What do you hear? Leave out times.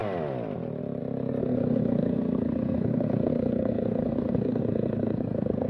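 Stihl 070 two-stroke chainsaw ripping a log lengthwise, its engine speed rising and falling as the chain bites into the wood.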